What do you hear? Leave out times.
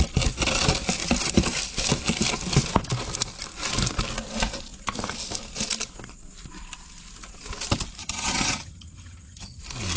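Wet fish, crabs and shells being tipped out of a mesh catch bag and shifted around by hand on a concrete floor: an irregular run of small slaps, clatters and rustles.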